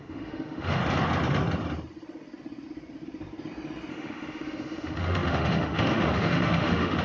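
Mitsubishi Canter HD-L truck's diesel engine running, swelling louder twice: briefly about half a second in, then for the last few seconds as the truck moves off.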